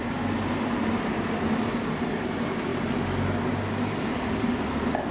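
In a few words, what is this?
electric train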